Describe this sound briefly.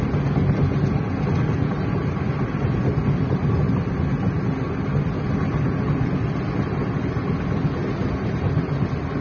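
Car driving on a paved road, heard from inside the cabin: steady engine and tyre noise.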